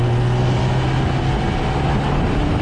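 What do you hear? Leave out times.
A 1971 Evinrude Sportster 25 hp two-stroke outboard motor being throttled up.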